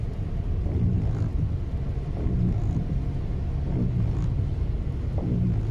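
Steady low rumble of a car driving on a wet highway in heavy rain, heard from inside the cabin, with the windscreen wipers sweeping about every one and a half seconds.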